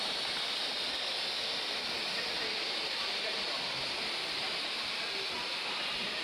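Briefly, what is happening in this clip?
Steady hiss of steam from 5-inch gauge live-steam model locomotives, even and unbroken, with no clear exhaust beat.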